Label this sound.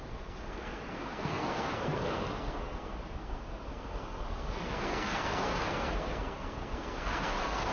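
ocean waves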